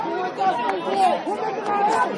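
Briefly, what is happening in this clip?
Several people chattering and calling out at once, their voices overlapping.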